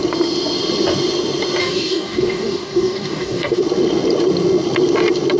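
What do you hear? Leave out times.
Underwater through a camera housing.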